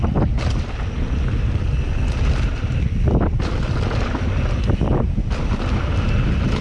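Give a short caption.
Heavy wind noise on the microphone of a mountain bike descending a downhill trail at speed, with irregular knocks and clatters from the bike over rough ground.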